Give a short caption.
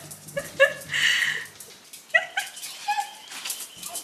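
Dachshund whining and yipping with excitement at someone arriving home, several short high-pitched calls, with its paws scratching and tapping at the door.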